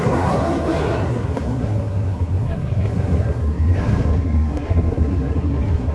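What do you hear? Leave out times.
Sprint car V8 engines running around a dirt oval, a steady drone.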